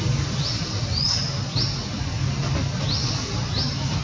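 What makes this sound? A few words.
bird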